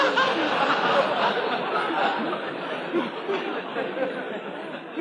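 A large audience laughing, the laughter slowly dying down.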